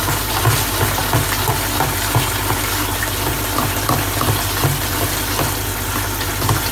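A whisk beating gram flour into diluted yogurt in a bowl to make a lump-free kadhi batter. It goes as quick, even tapping strokes, about three a second.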